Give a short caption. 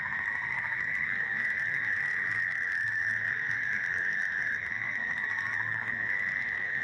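Night breeding chorus of Fowler's toads, their buzzing calls merging into a continuous high drone.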